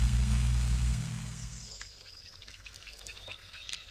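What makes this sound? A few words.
water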